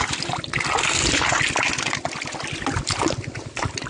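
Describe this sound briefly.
Hands digging and scooping in shallow muddy water: irregular splashing, sloshing and squelching of wet mud, broken by scattered short knocks and slaps.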